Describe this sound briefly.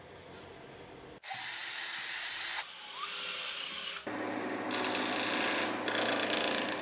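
Small wood lathe running while a turning chisel cuts a spinning oak handle blank, a steady motor hum under the scrape of the tool.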